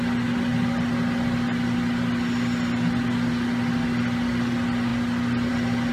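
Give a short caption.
A steady low hum over faint hiss, unchanging throughout.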